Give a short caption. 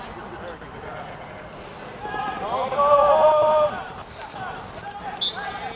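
Field hockey players shouting calls to each other across the pitch in bursts.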